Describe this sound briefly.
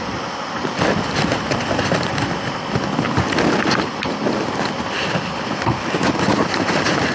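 Thunder from a nearby lightning strike.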